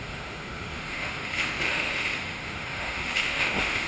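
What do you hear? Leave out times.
A swimmer's arm strokes splashing in a pool.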